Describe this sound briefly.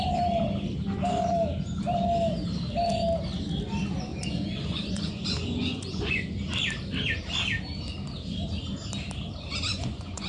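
Birds chirping and calling.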